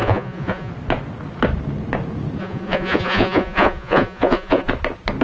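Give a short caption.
Footsteps running on pavement.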